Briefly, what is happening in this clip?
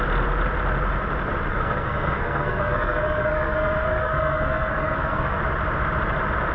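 Car engine running and tyres on a wet road, heard from inside the cabin while driving, the engine note slowly rising in the first part.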